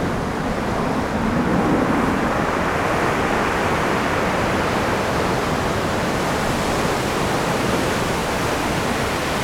At the beach, Sound of the waves, Zoom H6 M/S, Rode NT4